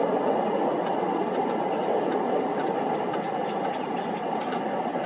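An insect trilling steadily in high, rapid pulses, breaking off for about a second a little after one and a half seconds in, over a steady rushing background noise.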